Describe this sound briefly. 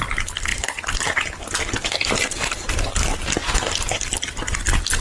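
A dog chewing and crunching food taken from the hand, in a dense, rapid run of crunches and clicks. The food is duck tongue.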